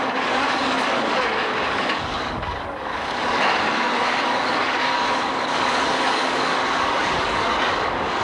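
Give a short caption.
Case 850B crawler dozer's diesel engine running steadily as the machine works a dirt pile, with a steady tone riding over the engine noise.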